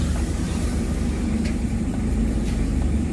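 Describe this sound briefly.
Mitsubishi L300 van's diesel engine running steadily under way, heard from inside the cab.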